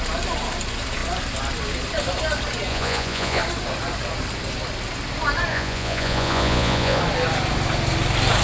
菁桐里, Jingtong St., Pingxi Dist., New Taipei City - Walking in a small alley
Walking in a small alley
Binaural recordings, Sony PCM D50
Pingxi District, New Taipei City, Taiwan, 5 June 2012